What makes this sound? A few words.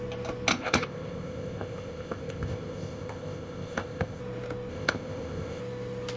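hand tools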